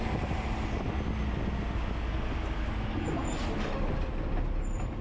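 Garbage truck driving: a steady, loud rumble of engine and road noise, with a few faint clicks and rattles a little past the middle.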